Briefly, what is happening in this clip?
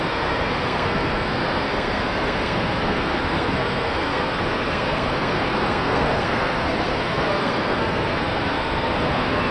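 Steady, even static hiss, loud and unchanging, with faint steady tones underneath: the noise recorded along with the FPV video feed from a small RC plane in flight.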